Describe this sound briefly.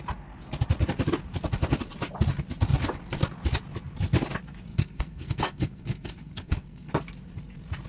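Kitchen knife cutting through a whole pineapple and knocking on a plastic cutting board.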